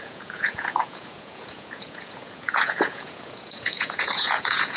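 Cardboard punchboards of game tokens and their plastic wrapping handled: scattered light taps and rustles, then steady crinkling from about four seconds in.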